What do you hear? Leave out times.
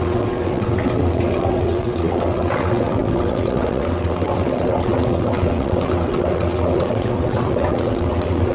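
Fluid-air displacement gravity generator rig running in its water tank: a steady machine hum under a constant patter of small ticks and clicks and bubbling water.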